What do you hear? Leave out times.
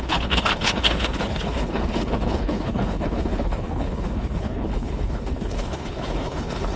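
Inside a car going through a tunnel car wash: water spray and the cloth wash equipment are drumming on the car body, with a low rumble underneath.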